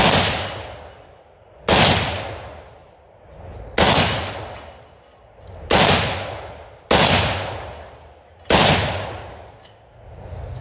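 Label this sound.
rifle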